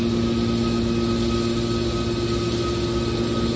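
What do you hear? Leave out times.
Steady hum of an electric motor running unloaded: a low drone with a couple of held tones over a noise haze.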